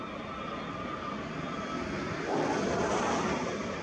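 Boeing B-52H Stratofortress's eight Pratt & Whitney TF33 turbofan engines running at low power as the bomber rolls out on the runway after landing with its drag chute out. A steady whine sits over a broad rumble, which swells for about a second a little past halfway.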